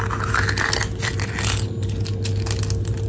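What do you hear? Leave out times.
Hands handling a plastic surprise-egg capsule and its paper leaflet: a few small clicks as the capsule is worked open.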